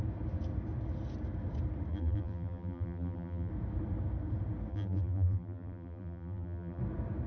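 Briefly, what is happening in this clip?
Car tyres rolling on a grooved concrete bridge deck and highway ramp, heard inside the cabin.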